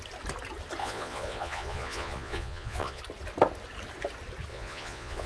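Small waves lapping and trickling among limestone shoreline rocks in shallow lake water, with many small irregular splashes over a low steady rumble. One louder slap comes a little over halfway through.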